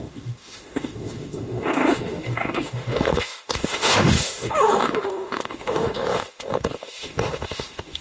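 Newborn puppies squirming together, giving small grunts, squeaks and whimpers, with one louder, sharp squeal about four seconds in.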